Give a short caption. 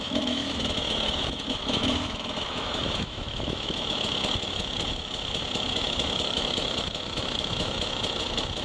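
Enduro dirt bike engines running through a road ride, with a steady high hiss throughout.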